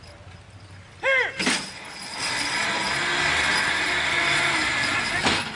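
A short shouted command to the horses about a second in, then a sharp click and about three seconds of steady loud hiss from the Collins dynamometer truck's hydraulic pump, which brakes the truck and holds the load as the draft horse team pulls. The hiss cuts off with a second click near the end.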